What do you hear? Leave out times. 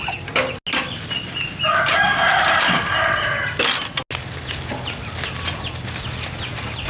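Chickens clucking around the yard.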